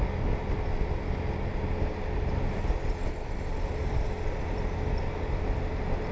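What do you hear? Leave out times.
Zontes 350E maxi-scooter at highway speed, about 80 to 90 km/h: steady wind rush on the rider's microphone over the single-cylinder engine's drone, with a steady hum running underneath.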